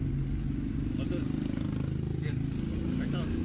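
A vehicle engine running steadily close by, with low, indistinct voices over it.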